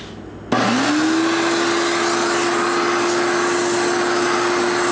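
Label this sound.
vacuum cleaner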